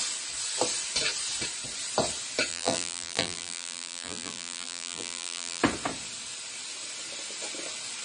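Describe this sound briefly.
Sliced onions and garlic sizzling in a hot wok while a metal spatula stirs them, with irregular scrapes and clicks of the spatula against the pan over a steady sizzle.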